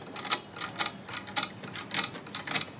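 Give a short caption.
Hydraulic floor jack being pumped to lift a car.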